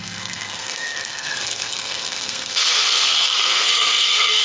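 Angle grinder cutting metal, a steady hissing grind that gets much louder a little under three seconds in.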